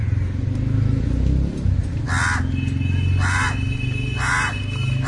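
A crow cawing four times, about a second apart, harsh calls over a low steady hum.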